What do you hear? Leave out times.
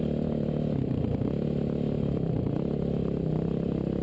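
Honda CRF450R dirt bike's single-cylinder four-stroke engine revving up and down over and over under riding load, with clattering knocks from the bike over rough ground. Muffled, as heard from a helmet-mounted camera.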